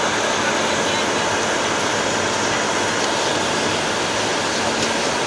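Steady cockpit noise of a Bombardier Global 6000 business jet in flight: an even rush of airflow with a faint low steady hum underneath.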